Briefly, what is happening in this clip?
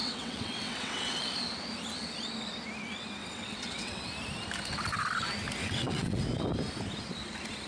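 Several electric 1/10-scale radio-controlled Formula 1 cars racing, their motors whining high and rising and falling in pitch as they accelerate and brake through the corners.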